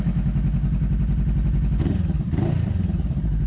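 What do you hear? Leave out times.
Honda CB500X parallel-twin engine idling and being blipped repeatedly, each rev rising and falling in pitch, heard through an aftermarket slip-on muffler and through the stock muffler in turn for comparison.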